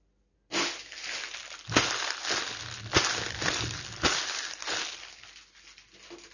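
Heavy footsteps crunching in snow, slow and about one step a second, fading near the end.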